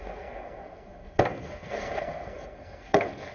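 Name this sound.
gunshots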